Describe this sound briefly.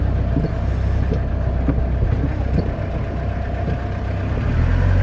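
Old Autostar 491 motorhome's engine running as it creeps along a cobbled street, with many small clicks and knocks from the body rattling.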